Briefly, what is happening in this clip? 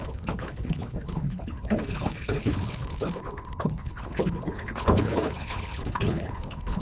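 Spinning reel being cranked under the load of a hooked kingfish, its gears clicking steadily as line is won back during the fight.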